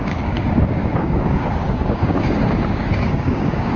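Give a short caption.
Wind buffeting the phone's microphone over the steady rumble of a twin-engine jet airliner flying low overhead.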